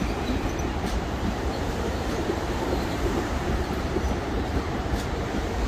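Metro-North M8 electric multiple-unit commuter train rolling past close by: a steady rumble of wheels on the rails, with a few faint clicks.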